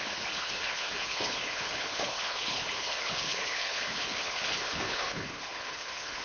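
Meat sizzling steadily in a pan over an open wood fire, with a few soft pops.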